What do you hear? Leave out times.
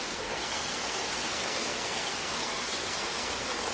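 Steady rain falling.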